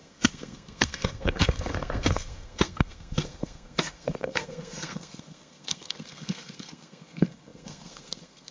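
A long digging tool jabbing and scraping into damp soil, with irregular sharp knocks and dirt crumbling away, busiest in the first few seconds.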